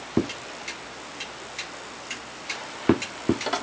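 Light mechanical ticking from the drive of a small spinning figure-skater toy, a little over two ticks a second, with a few louder knocks.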